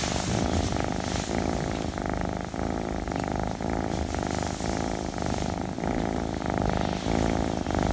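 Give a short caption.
Russian Blue kitten purring steadily up close, relaxed while being stroked.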